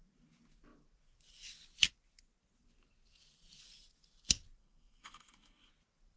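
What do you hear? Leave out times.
Case Folding Hunter pocket knife being opened by hand.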